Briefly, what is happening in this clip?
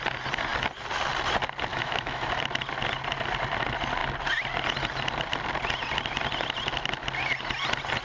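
Onboard sound of an Associated radio-controlled short-course buggy racing on a dirt track, heard from a camera inside its body: motor and drivetrain whine rising and falling with speed over steady tyre and chassis noise.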